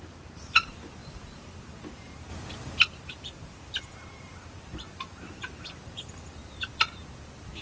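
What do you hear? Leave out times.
Pearl gray and lavender guinea fowl giving short, sharp calls, one at a time and scattered irregularly, about a dozen in all.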